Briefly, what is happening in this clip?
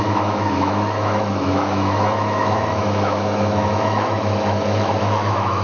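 Chevrolet square-body pickup's engine held at steady high revs under heavy load, straining in a truck tug-of-war pull.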